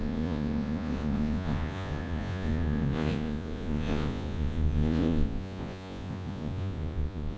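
Motorboat engine running with a steady hum, under heavy wind buffeting the microphone.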